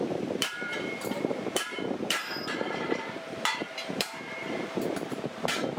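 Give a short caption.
Sharp metal-on-metal knocks and clinks in irregular clusters, several of them ringing briefly like struck steel, over a steady rushing noise.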